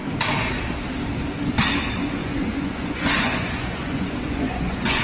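Factory machinery with a steady low hum, broken by short hissing bursts like released compressed air, about one every one and a half seconds.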